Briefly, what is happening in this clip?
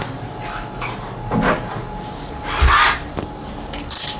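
Hand-handling noises.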